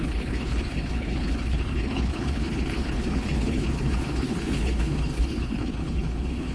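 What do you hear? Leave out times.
A car driving through city traffic: a steady rumble of engine and road noise, with a few faint clicks and brief higher squeaks or tones.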